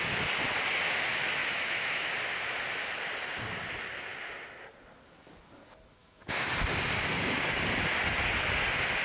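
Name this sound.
breathing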